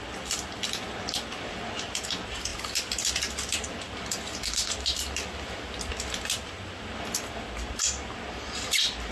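Candy wrapper on a KitKat being handled and unwrapped: a scatter of small crinkles and crackles, with two sharper clicks near the end.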